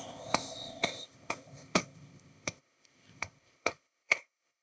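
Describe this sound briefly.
Sharp knocks of a steel chisel blade being driven into a wooden board screwed to a cow's hoof, the wood cracking as it splits.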